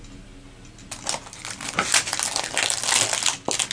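Plastic crinkling and rustling as a trading card is handled into a magnetic one-touch card holder, with a sharp click about two seconds in.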